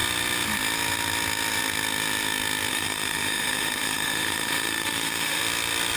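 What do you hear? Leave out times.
Racing kart engine heard from on board at race speed, its pitch rising and falling several times as the driver gets on and off the throttle through the turns of a dirt oval.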